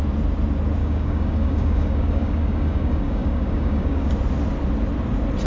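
Steady road and engine rumble heard inside a moving car's cabin on an expressway, heaviest in the deep bass.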